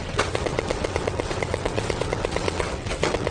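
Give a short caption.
Deck-mounted machine guns on a warship firing long bursts of rapid automatic fire out to sea during a live-fire drill, with two brief breaks between bursts.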